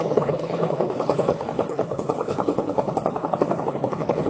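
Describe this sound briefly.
A steady mechanical rumbling drone with a fine, fast rattle in it, holding at one level without a break.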